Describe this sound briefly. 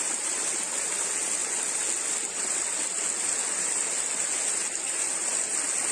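Spring water running down moss-covered channels and small cascades, a steady rushing noise.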